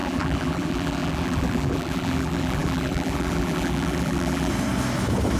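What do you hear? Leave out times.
Diesel engines of a JCB backhoe loader and a tracked excavator running steadily under load, with scattered knocks and scrapes of steel buckets biting into dirt and stone.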